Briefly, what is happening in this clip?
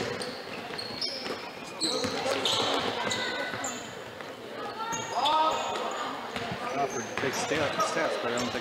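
Basketball game on a hardwood court: a ball being dribbled, many short high sneaker squeaks, and players and spectators calling out now and then.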